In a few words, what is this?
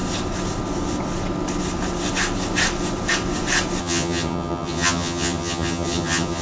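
trading cards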